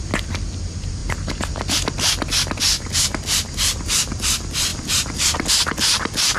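K&N air filter cleaner spray bottle squirted again and again over a cone air filter, a quick run of short hissing spritzes at about three a second, starting about one and a half seconds in. A few light clicks come before the spraying.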